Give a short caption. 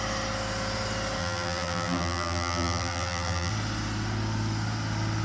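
The 125B excavator's diesel engine running steadily as the machine digs.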